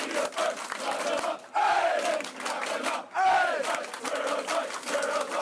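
A packed group of football players shouting and clapping together, with two loud whooping yells, about two and three and a half seconds in, each just after a brief lull.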